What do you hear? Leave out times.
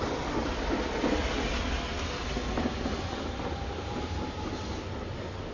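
Tatra T3 tram passing close by on street rails: wheels rumbling and clicking over the track with a thin whine that slowly falls in pitch.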